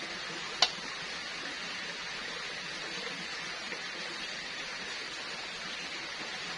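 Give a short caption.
Oil sizzling steadily in a small frying pan. A metal utensil taps against the pan.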